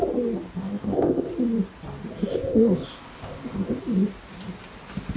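Racing pigeons cooing in a loft: a run of low, bending coos over the first three seconds, then a few more about four seconds in.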